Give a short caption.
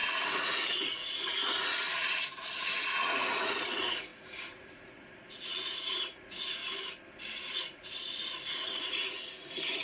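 Turning tool cutting a spinning wooden Indian club blank on a wood lathe: a hissing, rasping cut in bouts with short pauses, over the lathe's steady hum.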